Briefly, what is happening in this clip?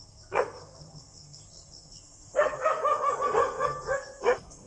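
A dog barking.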